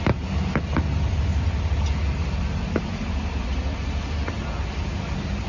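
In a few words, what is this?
fireworks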